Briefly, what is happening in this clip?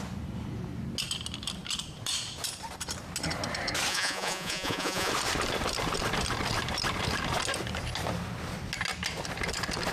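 Socket ratchet clicking in fast runs as the nuts on an engine's main bearing caps are spun off their studs.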